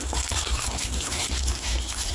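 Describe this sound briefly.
A Shiba Inu biting and chewing bamboo-grass leaves: a long run of irregular crunches and snaps.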